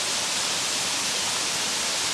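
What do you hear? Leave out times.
Steady hiss of water flowing over rocks in a shallow stream, even and unbroken.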